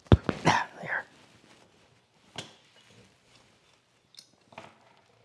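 Sharp clicks and knocks of a small steel tool working at a rusty, stuck hand-plane blade and chipbreaker, loudest about half a second in, followed by a short breathy sound and a few faint taps.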